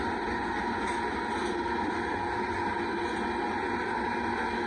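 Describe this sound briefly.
Freight train of tank cars rolling past at a steady pace.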